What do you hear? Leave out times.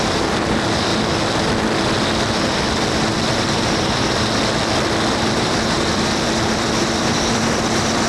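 Radio-controlled model airplane's motor and propeller running steadily, with a humming drone and a high whine that shift slightly in pitch with throttle, heard from a camera on the plane's nose under heavy wind rush over the microphone.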